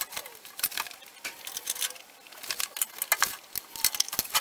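Rapid, irregular metallic clicking and rattling as the fuel tank and its fittings are worked free and handled under the car, thinning out around the middle and busier again toward the end.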